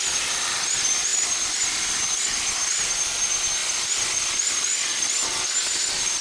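Corded electric rotary hammer chiselling into concrete around the anchor claws of an old iron cellar window frame, running steadily with a high, slightly wavering whine over the hammering.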